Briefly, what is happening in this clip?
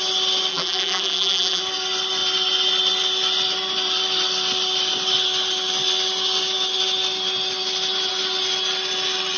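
A sliding table saw runs steadily with a constant whine as a board is fed through the blade.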